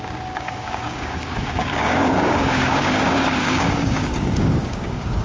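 Car engine revving hard as it pulls away with its wheels spinning on loose dirt and gravel. The noise rises sharply about one and a half seconds in and eases off as the car drives away.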